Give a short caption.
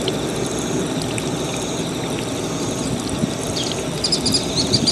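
Outdoor ambience of insects singing.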